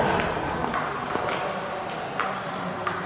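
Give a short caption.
Celluloid-type table tennis ball clicking off rubber paddles and the table.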